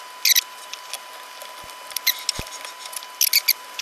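Small scratchy clicks and scrapes of metal tweezers working a rubber band onto the pulley of a 3.5-inch floppy drive's spindle motor, in a few short clusters, the loudest near the end.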